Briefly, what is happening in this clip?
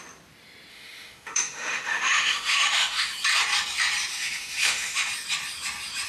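Flat abrasive stone rubbed back and forth along the underside of a steel linear guide rail: a gritty, scratchy rasping in many irregular strokes, the rough sound that marks high spots and burrs still on the rail.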